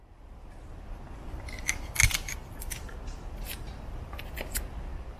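Joker Nessmuk knife blade carving a wooden stick: a handful of short, sharp cutting strokes, the loudest about two seconds in and more near four and a half seconds, over a faint background hiss.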